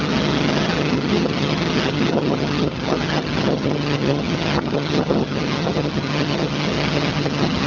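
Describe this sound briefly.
Long-tail boat engine running steadily.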